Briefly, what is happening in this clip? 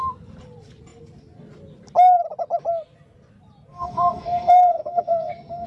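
Bangkok-strain zebra dove (perkutut) cooing in repeated phrases: runs of rapid, evenly spaced short notes and louder rolling coos.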